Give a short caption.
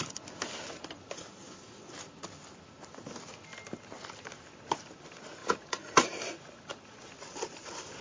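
Cardboard box wrapped in duct tape being cut and pulled open: scattered crinkles, scrapes and rustles of cardboard and tape.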